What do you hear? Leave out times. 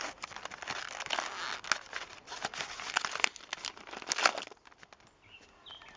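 Cardboard backing of a toy car's blister pack being torn and peeled away by hand.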